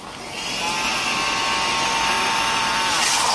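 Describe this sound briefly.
Two handheld milk frothers running at once, their small motors whirring as the whisks froth milk in plastic cups.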